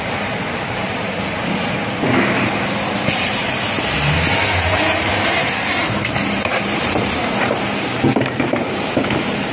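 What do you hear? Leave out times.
Broken-glass sorting machine running: a steady hiss over a low motor hum, with a few sharp clicks and clatters now and then.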